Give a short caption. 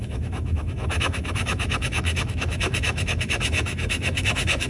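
The edge of a metal bottle opener scratching the coating off a scratch-off lottery ticket in quick, continuous rubbing strokes.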